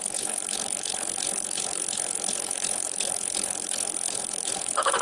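Rapid, even ratchet-like clicking over a steady hiss, with a brief, rapidly pulsing ring near the end.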